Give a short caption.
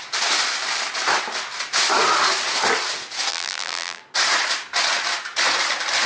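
Aluminium foil being pulled from its box and crinkled around paint roller trays, a dense, continuous crackling rustle.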